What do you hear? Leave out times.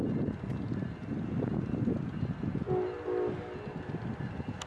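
Amtrak Pacific Surfliner passenger train approaching cab car first and sounding its horn.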